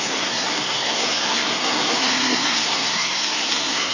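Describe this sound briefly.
Hornby TT:120 model train running on the layout's track.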